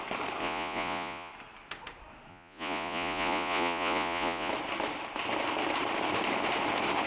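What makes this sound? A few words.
pops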